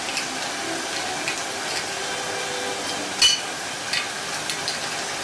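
African grey parrot's beak picking at the ring-pull tab of an aluminium beer can: a few light clicks and one sharp, loud metallic click about three seconds in, over a steady background hiss.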